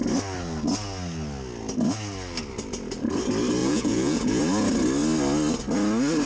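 Two-stroke engine of a Suzuki RM125 dirt bike revving in a series of short rising pulls, the pitch climbing and dropping again and again as the bike pulls away.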